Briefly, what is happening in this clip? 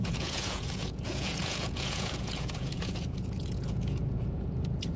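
A person chewing crunchy fries close to the microphone, in irregular crunches.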